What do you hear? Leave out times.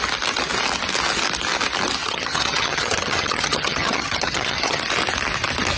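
Rain falling on a clear plastic umbrella overhead: a dense, steady spatter of drop hits.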